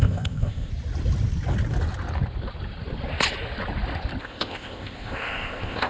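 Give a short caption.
Wind buffeting the microphone on an open boat.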